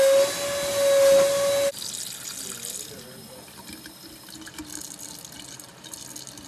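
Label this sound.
faucet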